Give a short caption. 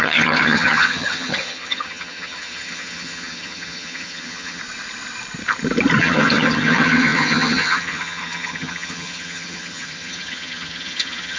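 Scuba regulator exhaust bubbles from a diver's exhalations.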